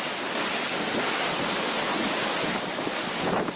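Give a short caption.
Super typhoon winds at landfall with wind-driven rain.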